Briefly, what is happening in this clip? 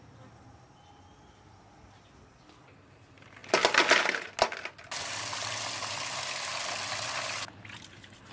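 Water splashing.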